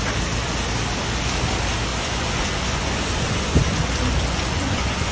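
Hail and rain pelting down on wet pavement in a dense, steady clatter, with one sharper hit about two-thirds of the way through.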